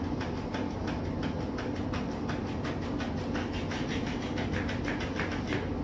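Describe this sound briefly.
Electric flopping fish cat toy running in a cat's grip.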